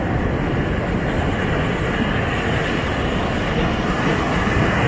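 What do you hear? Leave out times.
Ocean surf breaking and washing up the beach, with wind.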